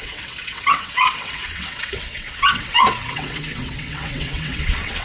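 An animal's short, high yelps, faint, in two quick pairs about two seconds apart, with a faint steady low hum in the second half.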